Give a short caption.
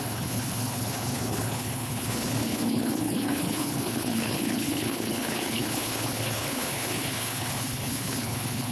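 Pressure washer running steadily: its engine or pump hum under the constant hiss of high-pressure water from a rotary surface cleaner on paving blocks.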